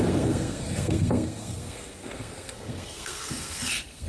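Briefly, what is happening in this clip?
Metal lock-handle hardware being handled and fitted: a series of separate knocks and clatters of metal plates and parts against each other and the table.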